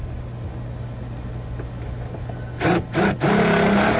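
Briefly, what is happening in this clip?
Cordless power drill spinning up in two short trigger pulls.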